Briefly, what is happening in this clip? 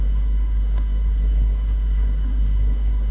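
Steady low electrical hum with fainter steady tones above it: mains hum picked up by the recording setup.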